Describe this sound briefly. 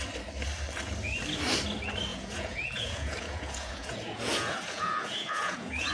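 Birds calling, short rising chirps repeating.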